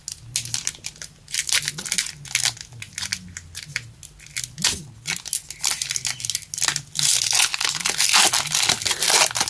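Foil wrapper of a Pokémon TCG booster pack being torn open by hand, crinkling and tearing in short, irregular crackles that come thicker and louder over the last few seconds.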